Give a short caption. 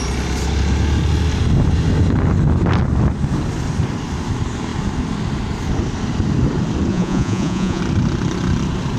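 Riding on a motorcycle in traffic.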